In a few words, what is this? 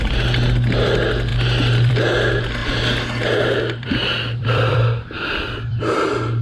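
breathing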